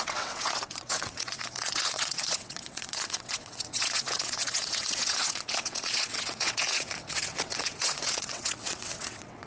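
Crinkling and crackling of a trading-card pack wrapper being handled and opened, dense irregular crackles that die down near the end.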